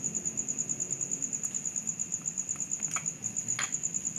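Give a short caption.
Cricket trilling steadily at a high pitch. A few scattered sharp clicks and knocks break in.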